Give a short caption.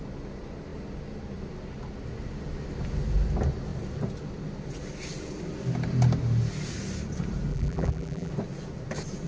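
Car cabin noise while driving slowly in traffic on a wet road: a steady engine and tyre rumble with irregular low thumps and a few light clicks.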